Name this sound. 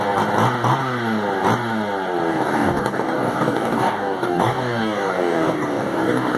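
chainsaw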